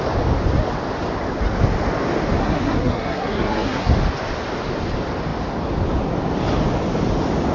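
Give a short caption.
Ocean surf breaking on a sandy beach, a steady wash of noise, with wind buffeting the microphone in uneven low gusts.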